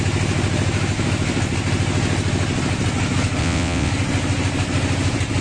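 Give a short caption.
The bandsaw mill's engine running steadily at idle, a low, even drone.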